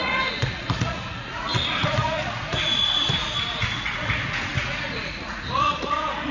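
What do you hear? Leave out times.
Players' and spectators' voices calling across a large echoing gym during a volleyball match, with several sharp thuds of the volleyball being played.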